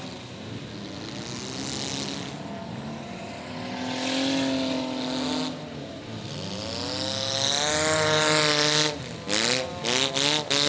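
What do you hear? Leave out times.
Several enduro race cars running laps together, their engines revving and passing with rising and falling pitch.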